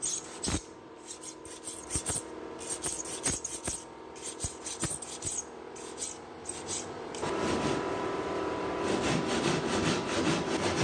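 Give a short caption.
Triangular file rasping across the teeth of a handsaw clamped in a vise.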